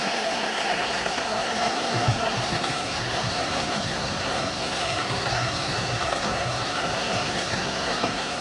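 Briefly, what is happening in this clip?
Rustling and clicking as a filter bag is fitted into a Titan TTB430VAC 30-litre 1400 W wet and dry vacuum.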